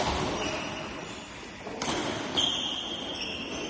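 Badminton rally in an echoing hall: two sharp racket strikes on the shuttlecock about two seconds apart, each ringing on in the hall, with players' footwork on the court between them.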